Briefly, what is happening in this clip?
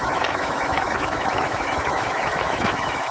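Engine of a moving two-wheeler running steadily, with wind and road noise heard from the rider's seat.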